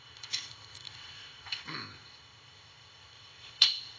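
Small metal items handled with faint clicks and rustles, then one sharp, loud click near the end as the blade of a Kershaw Junkyard Dog folding knife snaps open. A steady low hum lies underneath.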